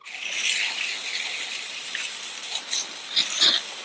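Pistol-grip garden hose nozzle spraying a hard jet of water onto a hand-held reef fish to blast off its scales. It makes a steady hiss that starts just after the beginning, with brief spatters near the end.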